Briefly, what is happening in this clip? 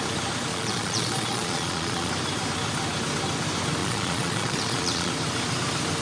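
Outdoor background: a steady low hum with short high chirps now and then.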